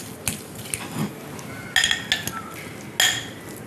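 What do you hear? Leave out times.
A metal fork mashing boiled potato in a glass mixing bowl, clinking and scraping against the glass in a run of irregular light taps.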